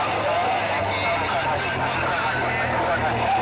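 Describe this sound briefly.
Loud, distorted sound from a DJ sound system's stacked horn loudspeakers: a wavering, voice-like line over a steady low bass, with no breaks.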